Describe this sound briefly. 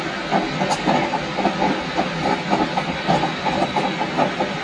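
Rain falling on a wooden deck: a steady patter of many small drops.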